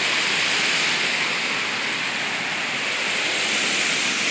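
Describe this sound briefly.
Waterfall and river rapids: a steady, loud rush of white water.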